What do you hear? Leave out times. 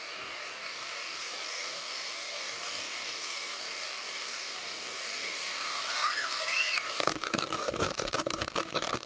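A 1,000-gallon tipping water bucket dumping its load.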